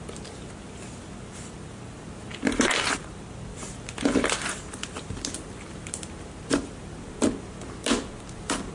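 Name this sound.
slime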